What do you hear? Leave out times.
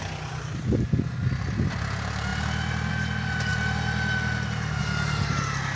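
Tractor diesel engine running hard under load while towing a tractor stuck in mud.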